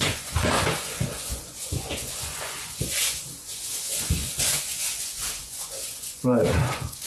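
Soft, intermittent crinkling and rustling of a thin plastic strip being twisted into a cord by hand, with a few faint clicks.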